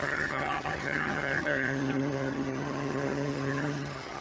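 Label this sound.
kart engine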